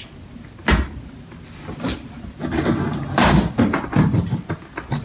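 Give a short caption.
Cardboard box being opened by hand: a few sharp knocks and taps on the box.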